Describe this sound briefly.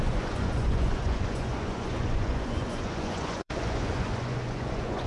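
Breaking surf and wind noise as outboard-powered boats run through a choppy inlet.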